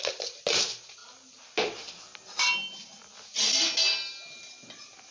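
Kitchen containers being knocked and set down: about six sharp clatters over four seconds, the loudest near the end, some ringing briefly like a steel vessel.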